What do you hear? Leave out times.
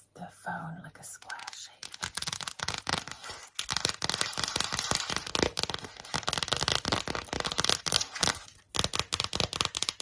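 Long acrylic fingernails tapping fast and scratching on phone cases: rapid trains of clicks in bursts separated by short pauses.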